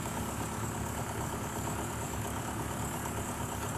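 Engine of a homemade tracked rice-hauling cart, loaded with rice sacks, running steadily with a rapid, even low pulsing as it drives across the field.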